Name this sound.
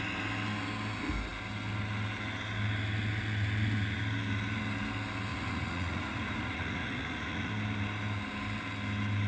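paramotor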